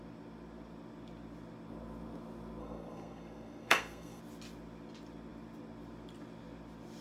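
A single sharp clap of palms striking together about four seconds in, over a steady low hum of room tone.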